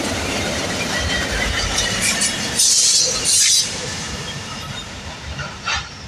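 Tail end of a freight train passing close by: autorack car wheels rumbling on the rails, then the rear distributed-power locomotive, a Norfolk Southern SD70ACC, goes by. A brief high hiss comes about two and a half seconds in, and the rumble fades as the train moves away.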